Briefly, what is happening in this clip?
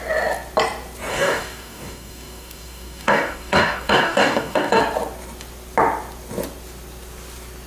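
A chef's knife cutting a slice of baked quiche, clinking and scraping against the pie dish in scattered knocks.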